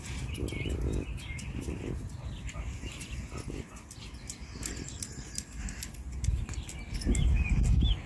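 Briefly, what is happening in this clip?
Outdoor ambience: small birds chirping in the background over a low rumble, with scattered light clicks.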